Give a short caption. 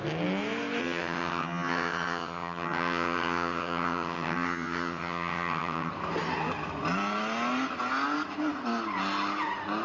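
BMW E36 competition car engines driven hard, the revs climbing and dropping again and again as the throttle and gears are worked, with tyres squealing and skidding on the wet tarmac.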